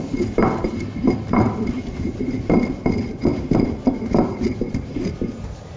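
Upturned drinking glass knocking and clinking against the work surface as it is swirled in circles over a ball of yeast dough to round it: about a dozen short, irregular knocks that thin out near the end.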